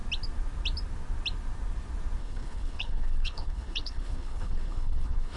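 A young domestic chick peeping: seven short, rising peeps in two bunches, four and then three, over a steady low rumble. A brief soft rustle comes near the end.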